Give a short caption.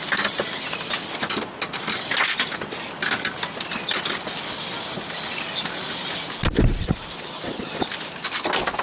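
Scattered clicks, taps and metal knocks of steel frame parts and a bar clamp being handled.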